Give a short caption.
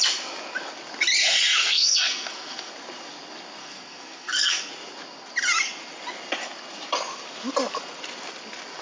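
Macaques screaming.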